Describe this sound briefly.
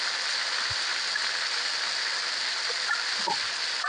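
Marinated chicken drumsticks frying in hot oil in a pan, on a flame just turned up from low: a steady sizzle with frequent sharp pops and crackles of spitting oil.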